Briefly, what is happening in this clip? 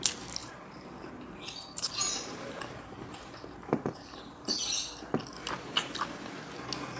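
Close-up mouth sounds of someone eating jengkol (dog-fruit beans) in chilli sauce with rice: irregular wet chewing, lip smacks and small clicks.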